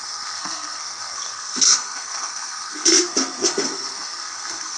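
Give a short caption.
A cow being milked by hand into a metal pail: irregular spurts of milk hitting the pail.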